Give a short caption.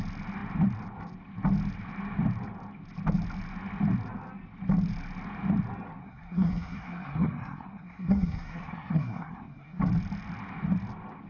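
Quad scull being rowed hard: a loud knock and surge with each stroke, about forty strokes a minute, over a steady rush of water along the hull.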